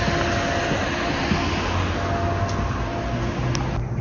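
Steady background noise with a faint, even mechanical hum running under it, and two light clicks near the end.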